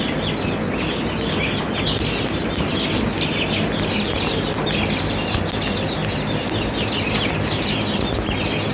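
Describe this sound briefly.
A brooder full of five-week-old chicks (Barred Plymouth Rocks, Golden Buffs and Easter Eggers) peeping and chirping all together. Many short high calls overlap without a break, over a low steady hum.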